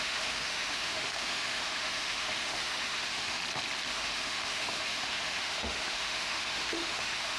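Chicken pieces deep-frying in hot oil in a wok: a steady crackling sizzle. The chicken is still pale, early in its frying. A soft knock comes about five and a half seconds in.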